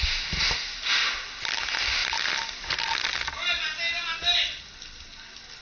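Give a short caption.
Water from a fire hose spraying and splashing onto burning debris in intermittent surges, with voices calling in the background.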